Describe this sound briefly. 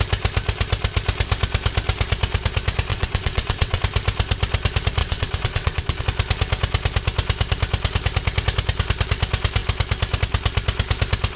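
Kohler Courage engine on a repowered Craftsman YS4500 lawn tractor cranked by its starter.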